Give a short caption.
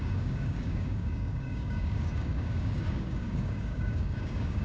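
Long intermodal freight train rolling past at steady speed: a continuous heavy rumble of steel wheels on rail, with faint clicks of wheels over rail joints and a few thin high steady tones running through it.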